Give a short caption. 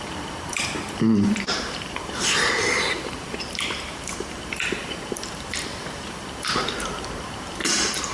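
Close-miked chewing of soft, creamy baked macaroni and cheese: wet mouth smacks and scattered sharp clicks.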